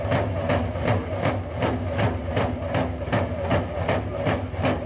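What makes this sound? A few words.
frame drum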